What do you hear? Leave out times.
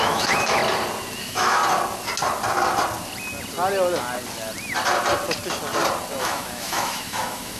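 Indistinct voices of men talking, not close to the microphone, with bursts of rustling, scraping noise.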